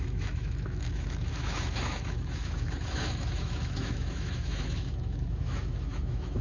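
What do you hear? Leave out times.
Plastic rustling and crinkling in short bouts as pieces of cooked beef are handled and bagged, over a steady hiss and low hum.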